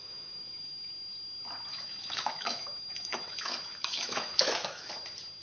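Water trickling from a garden hose into a pool, then from about two seconds in a mink splashing and paddling through the water in a quick, irregular run of splashes.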